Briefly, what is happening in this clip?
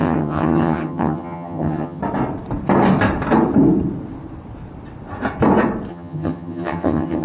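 Dryer cover panel being handled and fitted into place: several bursts of clunks, knocks and rattling.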